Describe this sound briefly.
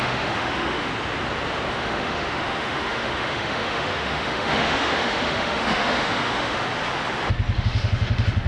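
A steady rushing noise.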